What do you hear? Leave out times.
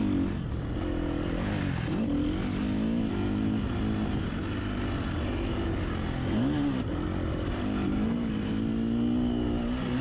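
KTM 350 SX-F four-stroke motocross bike engine under hard riding, its revs climbing and dropping again and again as the throttle is worked and gears change around the track, with wind rushing over the microphone.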